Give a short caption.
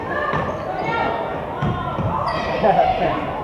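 Basketball being dribbled and bounced on a hardwood gym floor during play, with players and spectators calling out.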